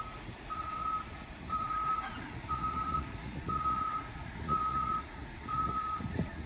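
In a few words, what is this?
dump truck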